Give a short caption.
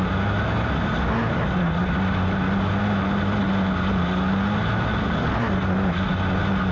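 Outlaw dirt kart's 250 engine running hard, heard onboard.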